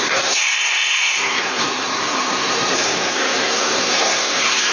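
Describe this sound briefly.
Kiwa KNH400 horizontal machining center running under power as its rotary pallet table indexes and the table traverses: a steady whir and hiss with several held whines and a few clicks and knocks.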